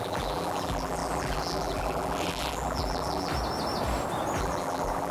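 Small birds chirping over faint, steady outdoor background noise; about two and a half seconds in, one bird gives a quick run of about eight repeated high notes.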